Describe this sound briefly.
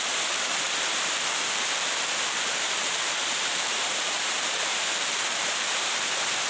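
Small waterfall cascading over rock ledges, heard close up as a steady rush of falling and splashing water.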